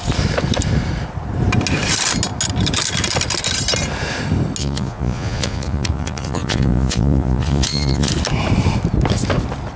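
Ramrod scraping and knocking in the barrel of a flintlock rifle as the ball and powder charge are rammed down and the rod is drawn out, a run of sharp clicks and scrapes with rustling handling between them. Near the end come short metallic clicks as the rifle is made ready to fire.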